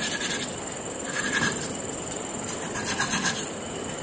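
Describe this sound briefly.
Strip of abrasive pulled back and forth, shoeshine-style, over a small metal part of a vintage electric hair clipper clamped in a bench vise.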